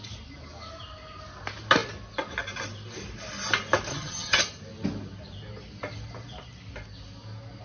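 Metal clinks and knocks as a bicycle front fork and frame are handled and fitted together on a concrete floor, several sharp strikes about one and a half to four and a half seconds in, with a short spray hiss near the middle.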